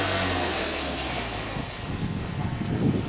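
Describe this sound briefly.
Exhaust of a Subaru Legacy 2.0GT's turbocharged EJ20 flat-four, heard at the tailpipes as the engine is held at raised revs, growing louder.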